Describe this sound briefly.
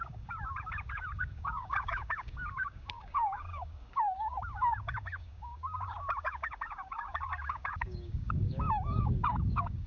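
A flock of young Bourbon Red turkeys calling together, a busy chatter of short high yelps and chirps.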